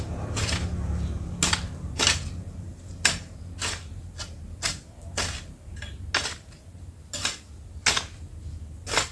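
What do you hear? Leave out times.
A hand hoe chopping into dry, hard soil around a shrub.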